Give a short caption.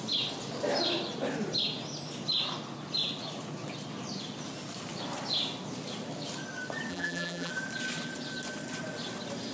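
Racehorse walking.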